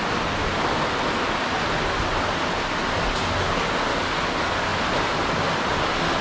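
Underground river rushing through a cave passage, a steady even wash of flowing water.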